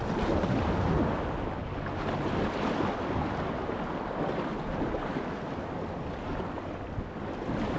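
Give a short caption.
Surf washing against the rocks of a jetty, with wind buffeting the microphone.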